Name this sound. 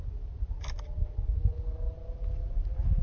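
camera shutter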